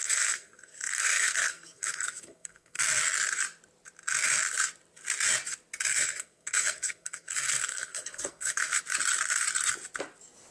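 Scissor points gouging and scraping a hole into a block of styrofoam: about a dozen short, dry, scratchy strokes at an uneven pace.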